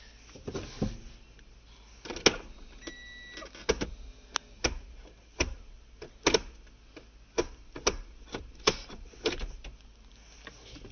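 Plastic clicks and knocks from a 2014 Toyota Prius's hand brake lever and gear shift lever being worked by hand, at uneven intervals. There is one short beep a little over two and a half seconds in.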